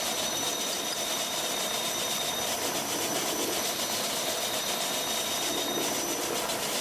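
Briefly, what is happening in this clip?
Bridgeport milling machine running steadily, its spindle turning a center drill into the head of a frozen rifle action screw. A thin high whine comes and goes over the steady machine noise.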